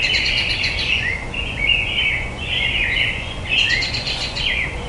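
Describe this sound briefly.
A chorus of many small birds chirping and twittering without a break, thick overlapping calls with a few higher notes breaking through now and then.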